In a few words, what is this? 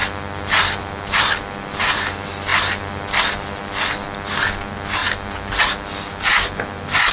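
brush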